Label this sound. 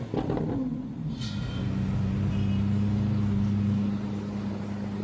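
car engine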